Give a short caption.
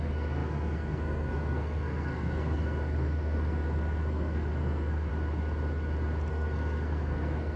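Steady cabin noise of a Boeing 737 in its climb, heard from a window seat beside the engine: a deep, even jet engine and airflow drone with a thin steady high tone over it.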